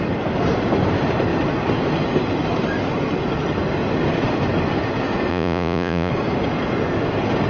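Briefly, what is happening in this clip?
Container freight cars rolling past on steel rails with a steady rumble of wheels on track.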